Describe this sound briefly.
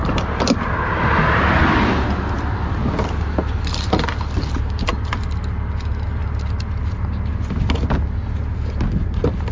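Steady low vehicle engine rumble with roadside traffic noise. Over it come scattered metal clicks and clinks as a tow light bar and its hooks are fitted to a truck's front bumper.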